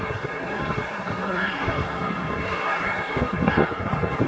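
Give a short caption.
Several large church bells ringing together in a full peal, their strokes overlapping irregularly over a dense layer of sustained, humming bell tones. Loud and continuous.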